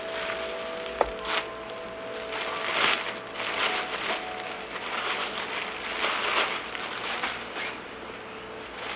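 Plastic wrapping crinkling and rustling in repeated bursts as a boxed patio umbrella is pulled out of its plastic bag, with one sharp knock a little over half a second in.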